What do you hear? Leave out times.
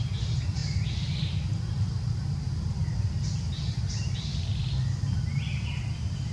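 Wild birds chirping in scattered bursts of short, quick sweeping notes, over a steady low rumble and a faint, steady high-pitched hum.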